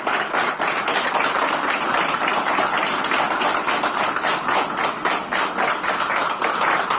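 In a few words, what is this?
applause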